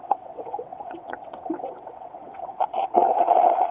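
Muffled underwater sound of churned seawater, heard from a camera held below the surface: a dull rush of water with many scattered small clicks and bubble pops, swelling louder about three seconds in.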